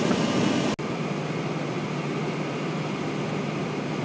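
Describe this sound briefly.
Train running noise heard from inside a locomotive cab.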